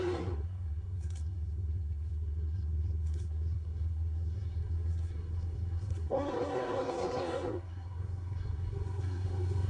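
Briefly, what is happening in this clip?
Freight train diesel locomotive horn sounding the grade-crossing pattern of long, long, short, long over the heavy rumble of the passing locomotive's engine. After the last blast the engine rumble fades and the clatter of covered hopper cars rolling by takes over.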